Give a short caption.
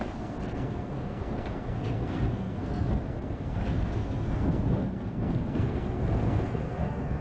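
Toronto TTC subway train (T1 cars) running on the rails: a steady rumble and rattle of the wheels with a faint motor whine.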